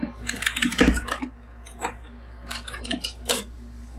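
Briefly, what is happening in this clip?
Two metal spatulas chopping and scraping a freezing blueberry whipped-cream mixture on the stainless steel cold plate of a rolled-ice-cream machine: quick, irregular clicks and taps of the blades on the plate, with a few longer scrapes, over a steady low hum.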